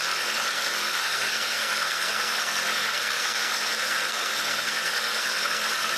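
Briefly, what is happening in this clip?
Milling machine running steadily.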